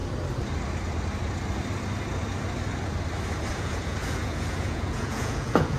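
Steady background din of a busy outdoor street market, with one sharp knock about five and a half seconds in.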